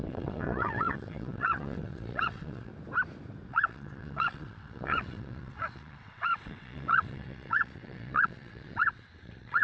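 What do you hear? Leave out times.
Belgian Malinois squealing during a tug-of-war game.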